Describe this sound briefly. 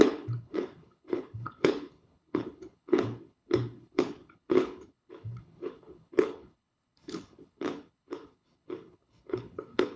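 Biting into a block of natural Volokonovka chalk and chewing it.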